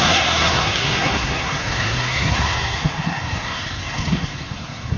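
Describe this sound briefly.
Vintage trials motorcycle engine pulling under load.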